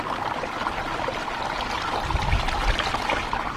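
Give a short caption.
Mountain river running over a stony bed: a steady, even rush of flowing water.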